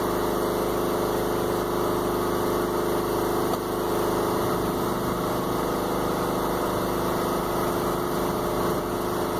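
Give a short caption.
An engine running steadily at a constant speed while the sprayer tank is being filled.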